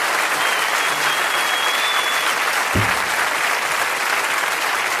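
Large audience clapping steadily, with a single high held tone for about two seconds near the start and a brief low thump about three seconds in.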